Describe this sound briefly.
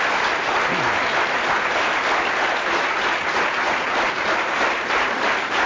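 A large audience applauding.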